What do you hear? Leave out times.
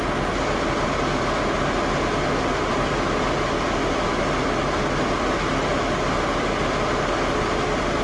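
Two bathroom fan heaters running together, a steady rushing blow with a constant low hum, mixed with the sound of rain.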